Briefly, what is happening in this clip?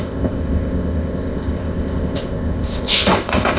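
A picture-book page being turned.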